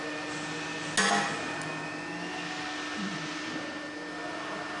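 A single sharp hammer blow about a second in, ringing off briefly, over a steady low electrical hum.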